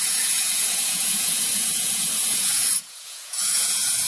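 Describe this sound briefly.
Handheld angle grinder with a stone-cutting disc running and cutting into a granite slab, a steady high grinding hiss.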